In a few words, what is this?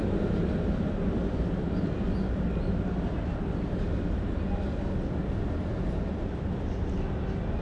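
tram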